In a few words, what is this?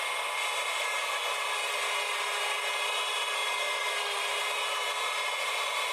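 router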